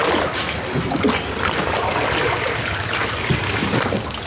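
Pool water sloshing and trickling around a cardboard box boat as it is set on the water, with a few light knocks as it is handled.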